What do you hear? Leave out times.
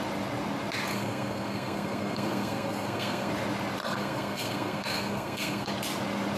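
A cooking utensil knocking and scraping against a wok as stir-fried vegetables are tossed: about a dozen sharp irregular clinks, over a steady hiss and low hum.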